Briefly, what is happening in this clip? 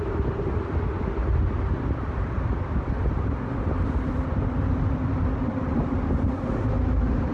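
Road traffic crossing the bridge overhead: a steady low rumble.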